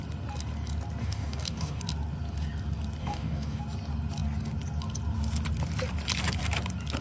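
Plastic sauce sachet crinkling and rustling as it is torn and squeezed out, with scattered small clicks and a denser rustle about six seconds in.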